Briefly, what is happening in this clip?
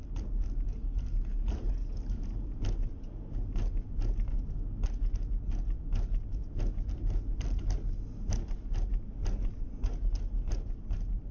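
Car driving on an uneven, cracked rural road, heard from inside the cabin: a steady low road and engine rumble. Frequent light rattles and clicks from loose items in the car jiggling over the bumps run through it.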